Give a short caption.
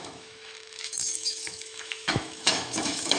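Perforated steel skimmer scraping and stirring whole coriander seeds, dried red chillies and other whole spices in a dry kadai: a continuous rattle of dry seeds with irregular metal-on-metal scrapes and clinks, the spices being dry-roasted without oil.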